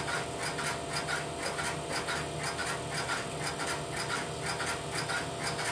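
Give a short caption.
Interrupter relays of an idle Strowger step-by-step telephone switch clicking in a rapid, even rhythm over a steady hum.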